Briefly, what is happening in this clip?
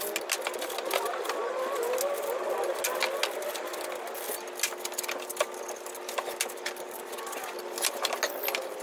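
Hand-working a wooden stool frame with sandpaper: faint rubbing, with scattered sharp clicks and taps of hands and tools on the wood.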